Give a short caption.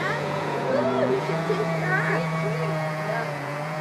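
Chainsaw running steadily as it cuts into a tree trunk.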